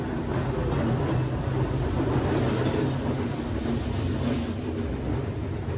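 A streetcar running along its rails close by: a steady low rumble with a held hum, swelling toward the middle and easing off near the end.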